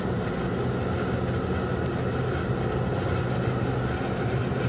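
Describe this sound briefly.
Steady engine and tyre noise of a car being driven, heard from inside the cabin, the engine note shifting slightly.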